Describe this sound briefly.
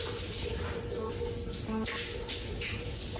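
Shower spray running and splashing over a person's head and body while a body scrub is rinsed off, with uneven surges of louder splashing.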